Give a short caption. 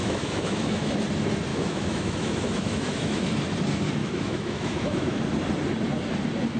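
Freight cars of a mixed freight train (lumber-loaded centerbeam flatcars, tank cars and boxcars) rolling past close by: a loud, steady rumble of steel wheels on the rails.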